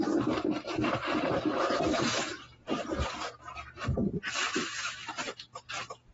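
Packing wrap rustling and crinkling as a wrapped item is unwrapped by hand, in two long spells, with a few soft knocks between them.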